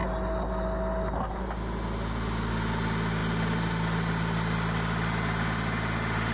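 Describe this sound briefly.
Heavy machinery engine running steadily.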